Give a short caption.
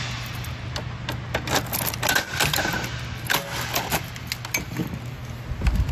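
Notifier dual-action fire alarm pull station being unlocked with a hex key and its front opened: a run of sharp metal and plastic clicks with the rattle of keys.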